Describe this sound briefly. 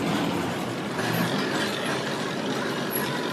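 Large manual lathe turning a huge spoked gear blank, the cutting tool scraping steadily against the rotating metal rim with a rasping, crackling noise.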